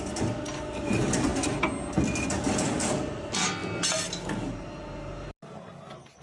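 Automatic steel-strip bending and cutting machine working, with dense metallic clinks and clanks of steel strips over a steady hum. It cuts off suddenly about five and a half seconds in, and a vegetable strip-cutting machine follows, running much more quietly.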